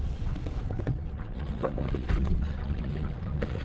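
Steady wind rumble on the microphone, with a few short splashes and knocks as a hooked blue catfish is brought alongside a kayak and netted.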